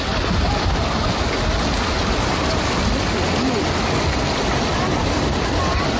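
Steady rushing hiss of a water jet spraying into a lake, with faint distant voices.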